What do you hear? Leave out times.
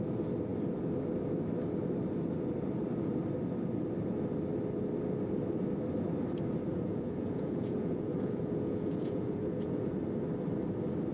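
Airliner cabin noise in flight: a steady rush of jet engines and airflow, with a low droning tone held throughout.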